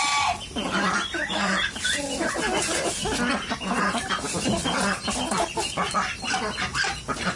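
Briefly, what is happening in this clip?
Chickens clucking as they feed on cassava leaves, with many quick taps and rustles from pecking, and three louder, sharper calls spread through the stretch.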